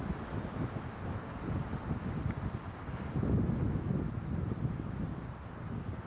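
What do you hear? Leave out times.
Wind buffeting an outdoor camera microphone.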